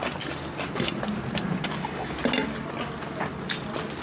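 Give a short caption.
Eating sounds of rice and curry eaten by hand from steel plates: soft, scattered clicks and taps.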